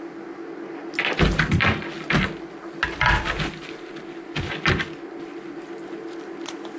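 Several short bursts of knocks and clatters as a Harris's hawk steps from the glove onto a wooden food puzzle toy and works its plastic pegs, over a steady low hum.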